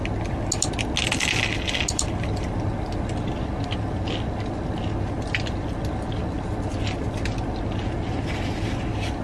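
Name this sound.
eating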